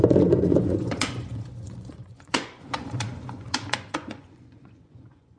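Brine-cured black olives and their brine pouring from a cut-open plastic jug into a plastic basin: a dense clattering rush at first that thins out into scattered clicks of single olives dropping in, dying away near the end.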